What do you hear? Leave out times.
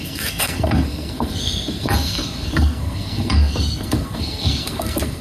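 Gear and bearing parts clicking and knocking against the aluminium transfer case as a gear is set onto its shaft and seated by hand. Several scattered clicks.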